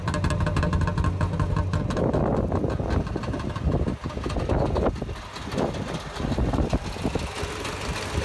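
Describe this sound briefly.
Trabant 600's two-cylinder two-stroke engine idling, heard from close to the exhaust, with the sound swelling briefly now and then.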